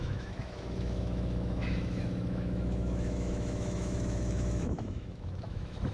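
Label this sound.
boat engine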